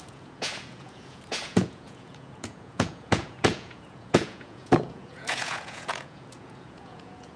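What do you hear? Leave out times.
Hammer blows driving roofing nails into asphalt shingles: about eleven sharp strikes at an uneven pace, some in quick pairs.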